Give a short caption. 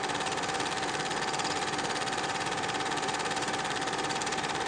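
Steady mechanical whirr of an 8mm film projector running, with a constant hum that holds one pitch.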